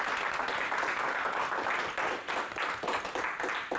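Audience applauding, many hands clapping at an even level.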